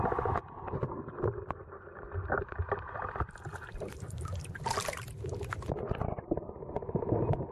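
Seawater sloshing and splashing around a handheld waterproof camera at the sea surface, with scattered knocks from handling. A louder, hissing surge of splashing comes near the middle, as the camera breaks the surface.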